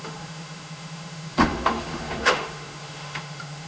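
Mechanism of a 1936 ASEA traction elevator with a collapsible gate: one heavy clunk about one and a half seconds in, followed by two lighter clacks, over a steady low hum.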